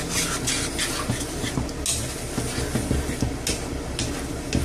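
Wooden spatula stirring and scraping thick tomato sauce around a non-stick frying pan, with several sharp clicks of the spatula against the pan, the clearest about two seconds in and a few more near the end.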